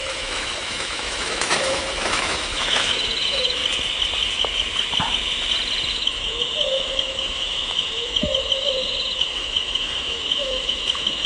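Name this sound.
insects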